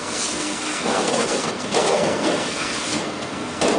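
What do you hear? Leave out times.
Several short rattling, rustling bursts as a thin aluminium printing plate is handled at a Screen PTR8100 platesetter, over the machine's steady hum with a faintly pulsing tone.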